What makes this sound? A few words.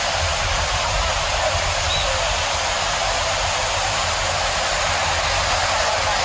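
river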